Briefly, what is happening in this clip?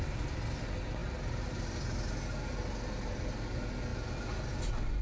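Low, steady rumble of a vehicle in motion.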